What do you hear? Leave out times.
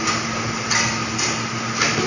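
Metal fork and flat turner knocking and scraping on a large round metal griddle at irregular intervals, over a steady low hum.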